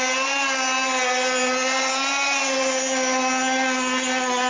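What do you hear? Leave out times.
Wintersteiger Discman ski edge sharpener's electric motor running with a steady whine while its ceramic stone grinds along the ski edge in a sharpening pass.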